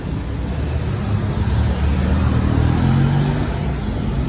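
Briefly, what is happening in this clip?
Road traffic.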